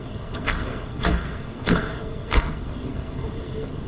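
Four sharp little clicks, about two-thirds of a second apart, from a small white plastic clutch part and its brass ring being handled and fitted together.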